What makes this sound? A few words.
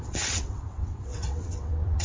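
shovel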